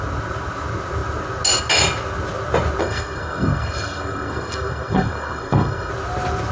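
Metal pots and kitchenware clanking: two loud ringing clanks close together about one and a half seconds in, followed by a few lighter knocks and clinks.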